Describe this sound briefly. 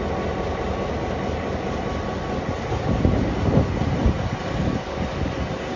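Heritage diesel train led by NSW 42 class locomotive 4201 passing at close range, its engines giving a steady hum with level tones.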